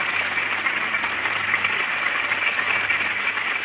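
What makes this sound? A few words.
applause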